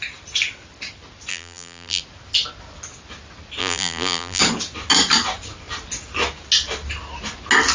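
Eating at a table: chopsticks and metal spoons clicking against bowls, with slurping and chewing. The small clicks come more often in the second half, and a louder low sound comes near the end.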